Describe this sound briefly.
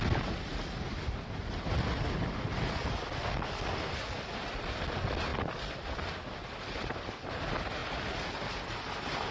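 Hurricane-force wind blowing in a dense, steady rush that swells and eases with the gusts, with the wind battering the microphone.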